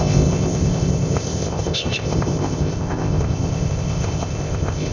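Motorcycle engine running steadily under way, with wind and road noise, and a quick double horn beep about two seconds in. The engine note drops a little around three seconds in as the throttle eases.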